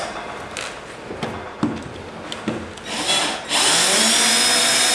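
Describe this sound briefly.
Cordless drill-driver driving screws into a flush-mounted electrical box in the wall, running in bursts.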